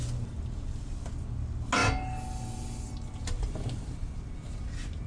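Metal clutch parts clanking while the twin-disc clutch assembly is fitted to the flywheel: one sharp metallic clank about one and a half seconds in that rings briefly, then lighter knocks, including one near the end, over a steady low hum.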